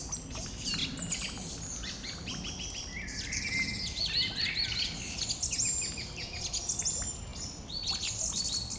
Ton (former clay mining area), little fishpond, dripping drain, evening birds, planes crossing, almost night
2 June 2010, 22:00